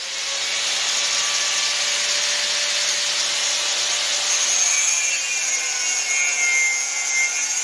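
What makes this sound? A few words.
angle grinder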